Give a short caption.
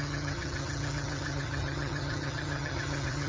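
Car engine idling steadily, warming up after a night locked in snow and ice so that the heater can clear the frozen windscreen.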